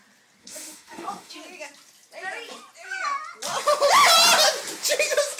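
Water splashing in a bathtub while a cat is washed, under laughing voices. About three and a half seconds in it turns loud, with a high wavering cry over the splashing.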